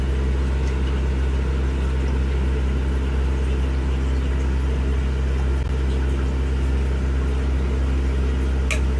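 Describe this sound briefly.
Aquarium filter and air bubbler running: a steady low electric hum with bubbling, trickling water.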